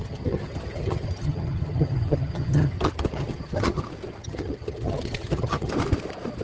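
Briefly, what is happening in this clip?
Scattered light clicks and rustles of thin bamboo kite sticks and string being handled and tied, with a faint steady high-pitched whine underneath.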